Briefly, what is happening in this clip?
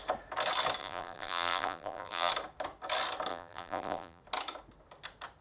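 Ratchet wrench clicking in repeated back-and-forth strokes as motorcycle front brake caliper mounting bolts are run in and tightened.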